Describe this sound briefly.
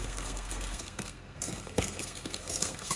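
Wire whisk beating a thick creamed butter, sugar and egg-yolk mixture in a stainless steel bowl: quick irregular clicks and scrapes of the wires against the metal.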